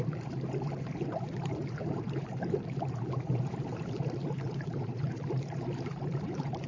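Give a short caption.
Continuous splashing and trickling water, a steady low rushing with many small crackling splashes throughout.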